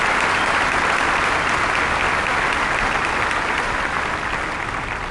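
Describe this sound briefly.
Large stadium crowd applauding.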